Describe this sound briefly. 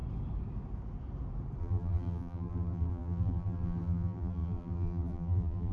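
Steady low road and engine rumble inside a moving car's cabin at cruising speed.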